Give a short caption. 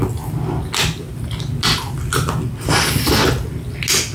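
Close-up chewing of a rice-batter hot dog: a run of short, crisp clicks and crunches from the fried coating as it is chewed.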